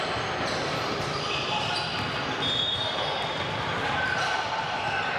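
Basketball being bounced on a hardwood gym floor, echoing in a large hall, over a steady background of voices and a few brief high squeaks.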